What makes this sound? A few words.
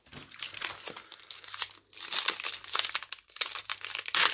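card pack wrapper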